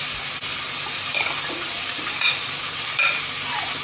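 Oil sizzling steadily in a frying pan as saltfish fritter batter is spooned in. Over it come three sharp, ringing clinks of a metal spoon against a ceramic mixing bowl, about a second apart, the last the loudest.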